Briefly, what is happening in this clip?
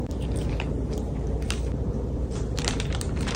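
White mailer bag crinkling and crackling under cats' paws, in faint, irregular, scattered crackles.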